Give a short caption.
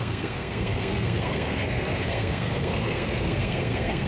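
Steady rushing noise like running water, with no clear events in it.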